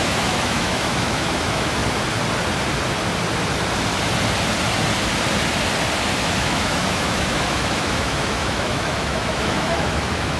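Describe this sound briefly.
Waterfall's steady rushing of falling water.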